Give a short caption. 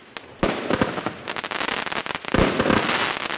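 GBV-Weco G-Force 1000 firework cake firing a rapid, irregular series of shots, each breaking into dense crackling stars. The crackle runs almost without a break, with a few short lulls between volleys.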